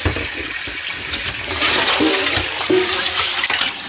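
Kitchen tap running into a stainless steel sink while dishes are hand-rinsed, with a few clinks of crockery. About two seconds in the splashing grows louder for a couple of seconds as a steel pot is rinsed under the stream.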